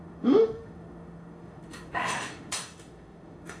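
A metal fork scraping and clinking against a ceramic plate: one longer scrape about two seconds in, then a few sharp clicks. A short hum of enjoyment ("mm") comes just before.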